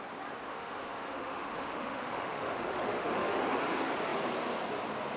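City street traffic: cars passing close by through an intersection, with tyre and engine noise swelling to a peak around the middle and easing off toward the end.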